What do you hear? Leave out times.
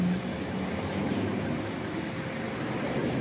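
Electric city trams rolling over street tracks and a junction.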